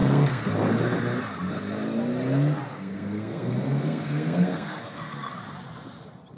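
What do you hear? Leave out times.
Nissan 180SX drifting, its engine revving up and down over and over as the throttle is worked.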